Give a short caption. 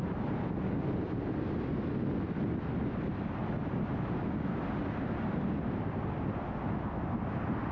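Steady road noise of a car driving at freeway speed: a continuous low rumble of tyres on the road with wind noise.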